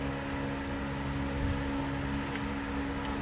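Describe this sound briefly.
Steady mechanical hum with a wavering low rumble. A few faint metal clicks come through it as a cotter pin is bent into place with needle-nose pliers in the castle nut of a tie rod end.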